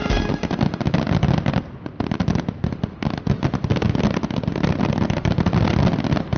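Aerial fireworks bursting in a rapid, continuous barrage of bangs and crackle, with a short lull about one and a half seconds in.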